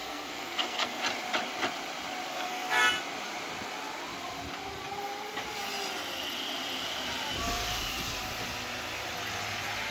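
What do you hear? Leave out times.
Caterpillar 312B hydraulic excavator running as it digs and swings a load to a dump truck, its engine and hydraulic note rising and falling.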